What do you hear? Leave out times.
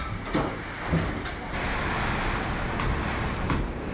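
Cyclone-force wind and rain battering a house, a steady loud rush, with frequent knocks and bangs.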